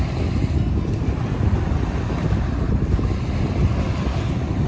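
Wind buffeting the microphone: a steady, rough low rumble with no distinct events.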